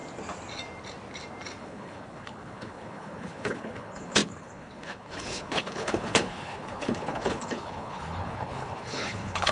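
Plastic car grille being worked loose by hand, with scattered sharp clicks and knocks as its clips and tabs give. A low hum joins in for the last few seconds, and the sound cuts off suddenly near the end.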